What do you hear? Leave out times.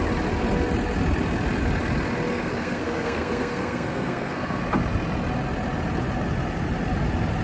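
JCB 214 Series 3 backhoe loader's diesel engine idling steadily.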